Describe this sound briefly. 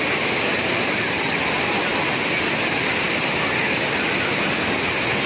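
Waterfall pouring over rock ledges into a shallow pool, a steady, unbroken rush of falling water.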